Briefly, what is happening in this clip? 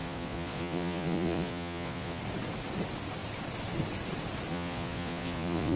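Steady rain falling.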